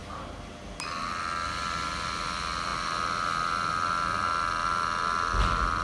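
Small sampling pump of a Dansensor CheckPoint II headspace gas analyser switching on about half a second in and running with a steady high buzz, drawing gas out of a coffee capsule through a needle for an oxygen reading. A short low thump near the end.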